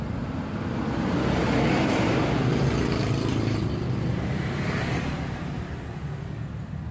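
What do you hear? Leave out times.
An engine running.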